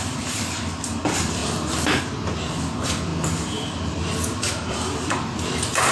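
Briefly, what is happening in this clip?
Hands kneading a stiff dough of crushed Oreo biscuits and milk in a stainless steel plate: soft rubbing and scraping against the metal, broken by scattered light clicks and knocks on the plate.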